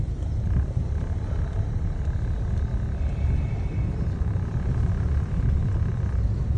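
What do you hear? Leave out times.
Car interior while driving: steady low engine and road rumble.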